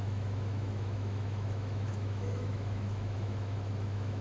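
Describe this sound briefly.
A steady low hum, like a fan or motor running, with a few faint soft handling sounds.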